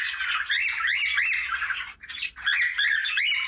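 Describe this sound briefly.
Cockatiel courtship chatter: a dense, nearly continuous run of squawks and chirps.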